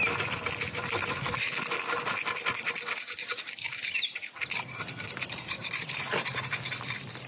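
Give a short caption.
Hand scrubbing and scraping on the glazed surface of an old sink, in rapid back-and-forth strokes with a few short pauses.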